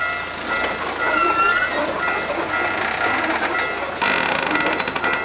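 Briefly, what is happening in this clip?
A train running past, with a steady high horn-like tone held over the rumble.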